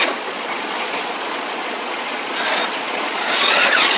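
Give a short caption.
Electric motor and gearbox of a Radio Shack Off Roader RC truck converted to hobby-grade parts, whining in several short throttle bursts that rise and fall in pitch as it crawls, with clicks and scrapes of the tyres on rock.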